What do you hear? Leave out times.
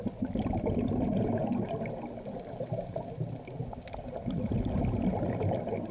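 Muffled underwater sound of a scuba diver's regulator.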